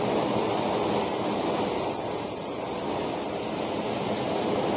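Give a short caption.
JetCat PHT2 model turboshaft turbine running steadily in a radio-controlled Alouette II scale helicopter: a constant high-pitched whine over a steady rushing exhaust noise.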